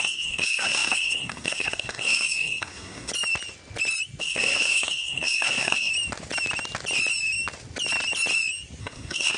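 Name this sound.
firework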